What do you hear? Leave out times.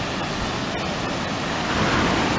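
Ocean surf washing onto a beach.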